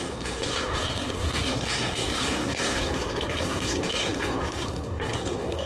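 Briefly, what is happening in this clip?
Three-sectional wooden staff being twirled and swung.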